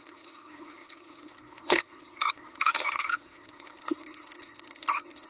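Scissors snipping through a fur tail, trimming it round in quick runs of small cuts. There is one sharp knock about one and a half seconds in.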